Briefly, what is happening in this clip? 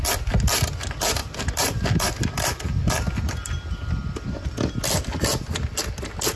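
Hand screwdriver turning the mass airflow sensor's Phillips screws back into the intake housing: a few scattered clicks.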